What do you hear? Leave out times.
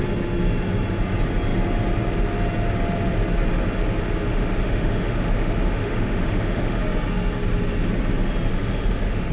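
Fendt Vario tractor heard from inside its cab while driving: a steady low engine drone, with tones gliding up and down as the engine speed changes.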